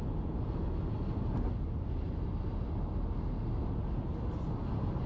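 Car driving: a steady low rumble of road and engine noise.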